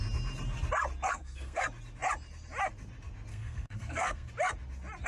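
Young golden retriever barking: a run of five quick barks about half a second apart, a pause, then three more, over a steady low rumble.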